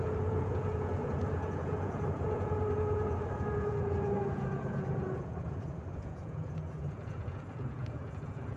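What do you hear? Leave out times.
Volzhanin-5270 city bus heard from inside the cabin while driving: steady engine and road noise with a whining tone from the drivetrain.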